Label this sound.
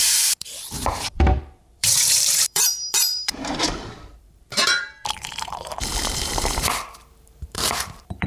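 TV static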